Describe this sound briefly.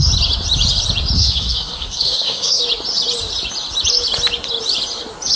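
Birds chirping steadily.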